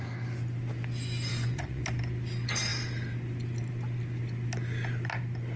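A few small sharp clicks and clinks of glassware and a plastic squeeze bottle, with two soft rustles, as water is dripped into a test tube in a rack. A steady low hum lies underneath.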